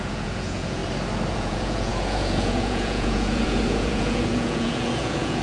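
A motor vehicle passing, its engine and road noise a steady hum that grows louder about halfway through and then eases off.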